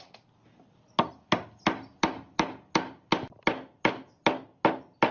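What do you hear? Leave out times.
Hammer blows on wood.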